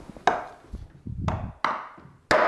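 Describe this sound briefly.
Hammer blows struck through a wooden drift against the seized swivel head of an Elliott 10M metal shaper, driving it off the slide.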